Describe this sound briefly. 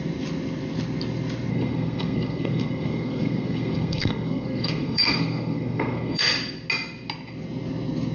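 Close-up chewing and mouth clicks of someone eating sweet corn kernels.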